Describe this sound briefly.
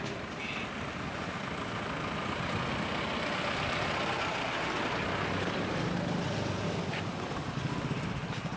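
Street traffic: motor vehicle engines running and passing.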